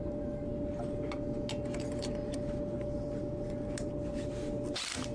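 A loud, steady machine hum with one constant tone, with light metallic clicks as a blow-off valve is fitted by hand to intercooler piping. A loud burst of hiss comes near the end.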